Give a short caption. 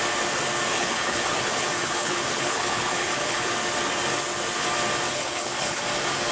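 Plastic bag factory machinery running.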